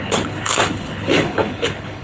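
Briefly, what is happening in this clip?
Close-up eating sounds of a person eating a rice meal by hand: irregular sharp, wet clicks and smacks of chewing, with fingers mixing rice on a ceramic plate.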